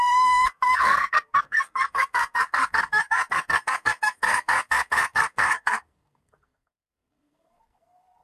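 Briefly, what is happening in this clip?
Female jungle fowl calling, the lure call used to draw in wild males.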